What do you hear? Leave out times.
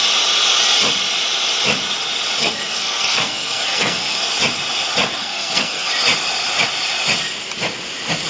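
Great Western steam locomotive departing.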